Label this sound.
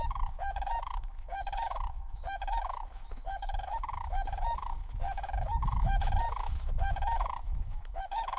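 bird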